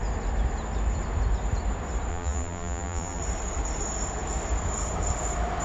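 Double-deck electric train approaching from a distance: a low, even rumble slowly building, with a thin steady whine coming in near the end.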